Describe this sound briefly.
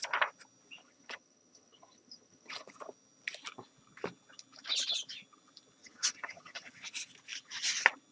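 Pages of an old, well-worn paperback book being turned and handled, the paper rustling and flapping in short irregular bursts, with a few short high chirps from small cage birds in the room.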